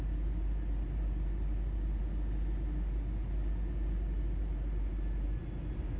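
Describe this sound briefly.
Steady cabin noise of an Airbus A320 in flight on its way in to land: a deep engine and airflow rumble heard from inside the cabin.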